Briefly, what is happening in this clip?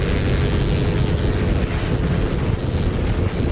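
Motorcycle at highway speed: heavy wind buffeting on the bike-mounted camera's microphone over a steady engine note that shifts slightly in pitch a few times.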